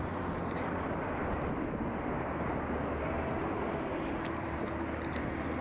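Road traffic heard from a moving bicycle: a steady rush of air and tyre noise with motor-vehicle engines close by. A steady engine drone sets in about halfway through.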